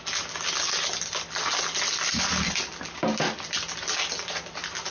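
Plastic snack packaging crinkling and rustling in someone's hands as a pack of Jaffa cakes is opened, with a dull bump about two and a half seconds in.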